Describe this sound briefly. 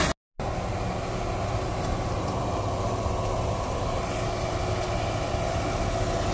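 Heavy diesel machinery running steadily: a Case IH Austoft 4000 sugarcane harvester's Cummins six-cylinder engine working alongside a New Holland 3600 tractor that hauls the cane trolley.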